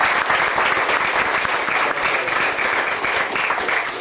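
Audience applauding, many hands clapping at once in a dense, steady patter that cuts off suddenly near the end.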